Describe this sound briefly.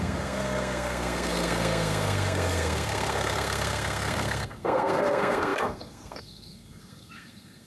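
Minibus engine running, its note sinking as the bus slows.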